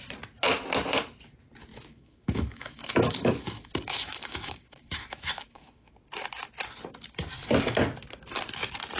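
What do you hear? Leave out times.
A trading-card booster pack wrapper being torn open and crinkled by hand, with the cards inside rustled and slid through, in irregular bursts of ripping and crackling.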